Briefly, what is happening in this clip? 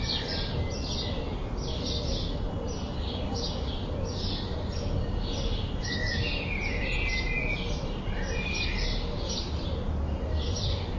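Small birds chirping outdoors.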